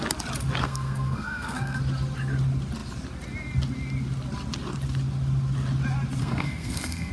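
A Doberman digging in dry, stony dirt with its front paws: faint, quick, irregular scraping and scuffing of claws and scattering soil.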